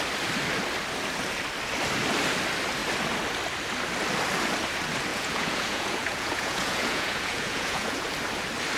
waves of Nida, lagoon soft waves
waves of Nida water sounds